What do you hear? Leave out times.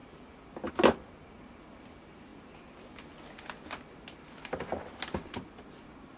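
A MacBook Air being handled and lifted out of its box tray.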